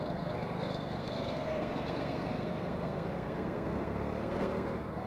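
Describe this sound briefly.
Onboard sound of a racing go-kart's small engine running hard, its pitch rising and falling through the corners.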